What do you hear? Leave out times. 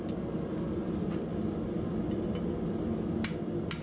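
Hand hammer striking a red-hot steel ring to bend it around a homemade pipe-and-square-stock forming jig.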